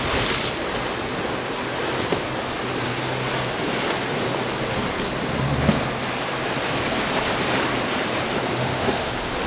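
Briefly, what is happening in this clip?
Surf, boat wash and spray hissing steadily, with wind buffeting the microphone and the low hum of outboard motors on boats running through choppy water.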